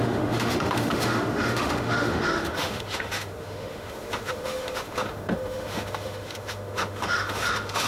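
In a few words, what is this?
bird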